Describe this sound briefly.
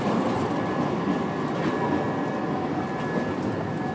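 Tram standing at the platform, running with a steady rumble.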